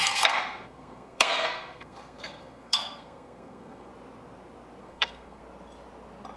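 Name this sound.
tile cutter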